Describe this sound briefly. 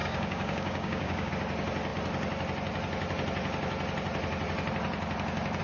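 A boat's engine running steadily with a constant low drone.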